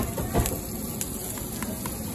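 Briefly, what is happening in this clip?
Pancakes sizzling in butter on a hot flat griddle, a steady hiss.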